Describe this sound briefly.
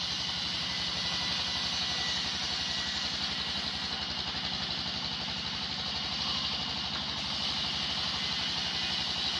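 Large sawmill band saw running steadily as a log is pushed through it: a constant high hiss over a low machine hum.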